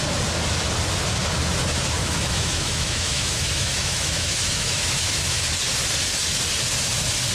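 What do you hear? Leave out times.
Narrow-gauge steam locomotive pulling away under load, its exhaust beats and the hiss of steam from open cylinder drain cocks growing louder as it comes closer.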